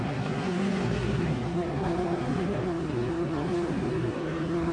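Steady outdoor city background noise with traffic, and a steady hum that comes in about a second in.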